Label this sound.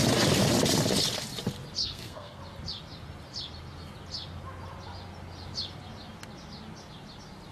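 fruit pouring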